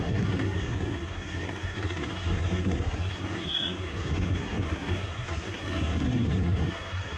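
Engine of a tempo (three-wheeler auto-rickshaw), heard from on board while riding: a loud, steady low rumble that falls away at the very end.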